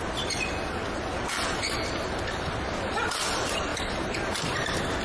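Badminton rackets hitting a shuttlecock three times in a rally: sharp smacks about every one and a half seconds over the steady hum of an arena crowd.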